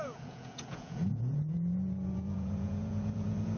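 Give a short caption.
Motorboat engine towing a water skier. Its pitch wavers and drops away.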